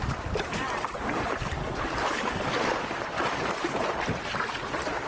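Shallow seawater splashing and lapping around people wading beside an outrigger boat, with wind buffeting the microphone.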